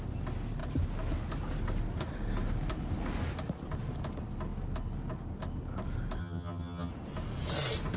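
Handling noise as a handheld phone is carried through a car cabin, rubbing and bumping against the upholstery, with a few light clicks and a louder knock near the end over a low steady hum.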